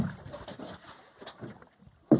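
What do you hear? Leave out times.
Irregular sharp knocks and thuds on a small fibreglass fishing boat while the crew work over the gunwale, with a low irregular rumble between them.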